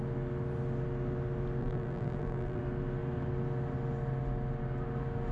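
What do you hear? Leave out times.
Hitachi ZX48U mini excavator's diesel engine running steadily under digging load, with a steady hydraulic whine over a low hum that shifts slightly in pitch as the arm and bucket work in wet mud.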